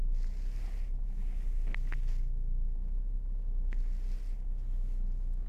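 Car engine running at low speed as the car reverses slowly, heard from inside the cabin as a steady low rumble, with a few faint clicks.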